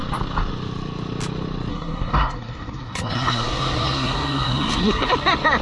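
Off-road dirt bike engines running at speed, among them a Kawasaki KLX140's small four-stroke single. A few sharp knocks come through, the loudest about two seconds in, and a wavering higher-pitched sound enters near the end.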